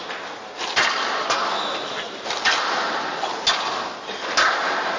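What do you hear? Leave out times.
Squash rally on a glass court.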